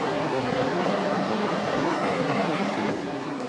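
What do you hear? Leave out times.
Surf breaking on a sandy beach: a steady wash of waves.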